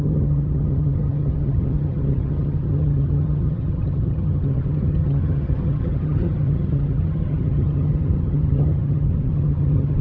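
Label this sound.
motorcycle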